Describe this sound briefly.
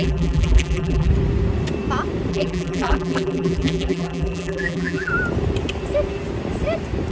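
Steady low mechanical rumble with a constant hum.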